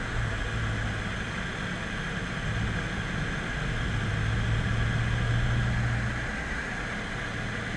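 BMW F10 M5's V8 heard from inside the cabin while driving on a circuit: a steady low engine hum over road and wind noise. The engine note grows louder from about halfway through and eases back near the end.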